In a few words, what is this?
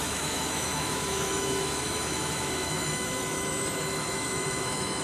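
truck engine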